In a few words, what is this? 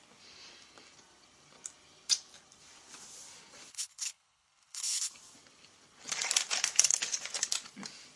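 plastic packaging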